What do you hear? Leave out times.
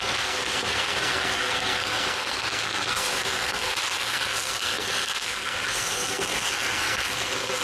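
Napa cabbage, meatballs and bean sprouts sizzling as they stir-fry in a metal wok, tossed by a spatula, with scattered clicks and scrapes of the spatula against the pan.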